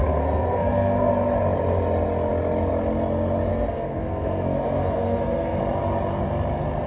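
A car engine running with a steady low hum, its pitch drifting slightly up and down.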